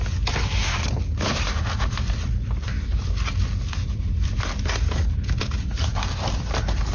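Paper pages of a handmade junk journal rustling and sliding as they are flipped and shuffled by hand, with a scatter of short sharp page flicks.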